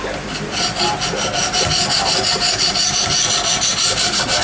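Wicked Edge sharpener's diamond stones stroking along the edge of a CPM-S90V steel Spyderco fixed blade: a fast, even run of rasping scrapes that starts about half a second in and grows louder.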